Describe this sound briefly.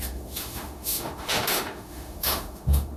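Sheets of paper being handled on a tabletop: scattered rustles and light knocks, a handful of separate strokes.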